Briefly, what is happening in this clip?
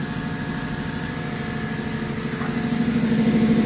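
SHW CNC horizontal machining center running as its axes traverse to their reference points.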